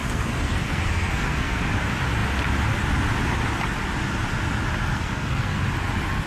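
Steady outdoor city ambience: the hum of distant road traffic, with a low rumble of wind on the phone's microphone.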